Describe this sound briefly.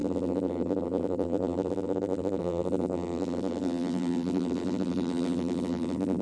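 Steady drone of a running engine, most likely the skylift truck's engine powering the boom.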